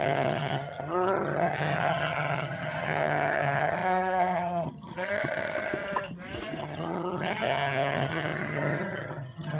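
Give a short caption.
A pen full of goats and young kids bleating, many overlapping calls following one another with hardly a pause.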